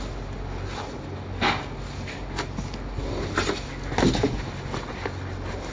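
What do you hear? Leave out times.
Handling noise from a pair of Louis Vuitton LV Skate sneakers being turned over and set down on tissue paper: light rustling and a few soft knocks.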